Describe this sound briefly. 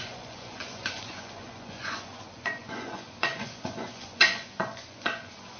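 Wooden spatula stirring and knocking irregularly against a wok as garlic and onion sizzle in hot oil.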